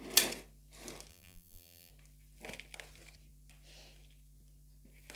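A plastic plant pot pulled across a tiled floor with one short, sharp scrape about half a second in, then a few soft rustles of hands working potting soil in the pots.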